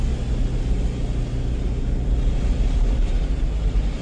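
Steady low rumble of engine and road noise inside a moving car, with a single small knock about three seconds in.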